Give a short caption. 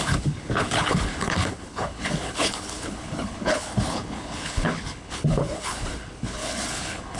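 A cardboard shipping box being opened by hand: the flaps are pulled apart and scraped, with several sharp knocks and rustles.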